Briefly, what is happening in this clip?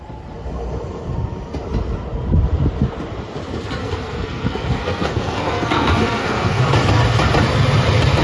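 JR West 227 series electric multiple unit passing by, its wheels clattering over the rail joints.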